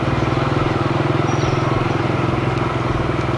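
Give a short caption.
Small motorbike engine running steadily under way, heard from on the bike.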